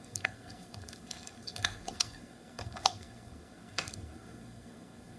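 Fluffy slime coloured with cocoa powder being pushed and squished by hand, giving faint sticky clicks and small pops that come in clusters about one and a half and three seconds in.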